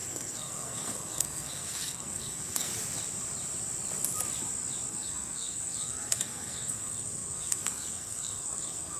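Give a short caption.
Steady high-pitched drone of insects in the field, with scattered rustles and snaps of cassava leaves being handled and picked.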